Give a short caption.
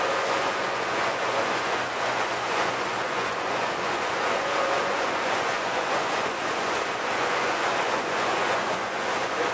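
Strong wind buffeting the microphone over the steady rush of a passenger boat's churning wake and a rough, whitecapped sea.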